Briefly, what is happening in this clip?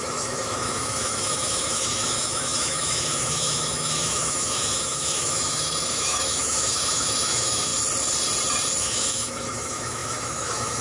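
Steel scissor blades ground against spinning flat disc grinding wheels: a steady grinding hiss with a constant whine from the running wheels, the hiss easing off briefly a few times as a blade is lifted away.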